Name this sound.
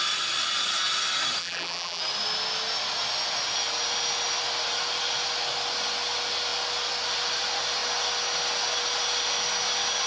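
table saw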